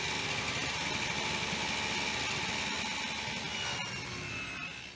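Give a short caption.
A small table saw cuts a pine board, the motor whining under load as the wood is fed through.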